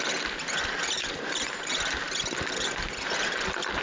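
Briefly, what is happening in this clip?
Bicycle rolling over a gravel logging road: tyres crunching and the frame and bars rattling over stones.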